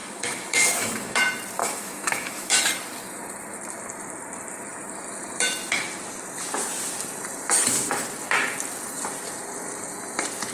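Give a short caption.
Sliced cabbage, carrot and green pepper sizzling steadily in a non-stick frying pan.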